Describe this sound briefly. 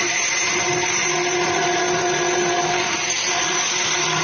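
A high-speed electric power tool running steadily at an even pitch.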